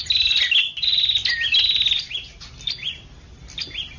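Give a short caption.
Prenjak (tailorbirds) calling noisily.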